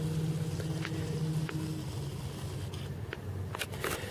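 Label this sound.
camera handling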